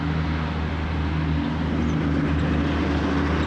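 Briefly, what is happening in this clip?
WDM-3A diesel-electric locomotive's ALCo V16 engine working under load as it accelerates a passenger train.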